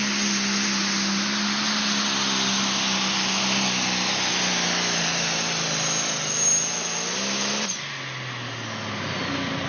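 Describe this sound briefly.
Turbocharged diesel pulling-tractor engine run hard under full load, with a high turbo whistle climbing over the engine note.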